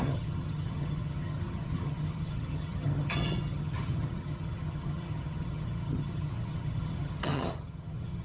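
A few sharp knocks, the loudest near the end, as a mallet strikes the iron dog that clamps a squared log to an old sawmill carriage. Under them runs a steady low mechanical hum.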